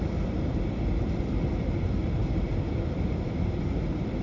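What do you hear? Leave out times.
Steady cabin noise inside a Boeing 737-800 descending on approach: the low rumble of its CFM56-7B engines and airflow along the fuselage.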